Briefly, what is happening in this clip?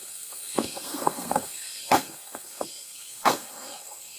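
Wood being chopped by hand.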